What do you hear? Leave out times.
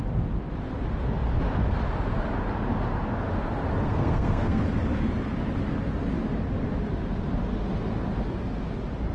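City street traffic.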